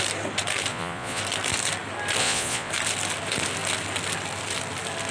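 Clear cellophane wrap crinkling and crackling in irregular bursts as it is bunched by hand and twisted closed around the top of a gift basket.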